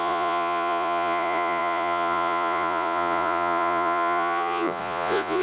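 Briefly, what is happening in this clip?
Football TV commentator's long, drawn-out goal scream.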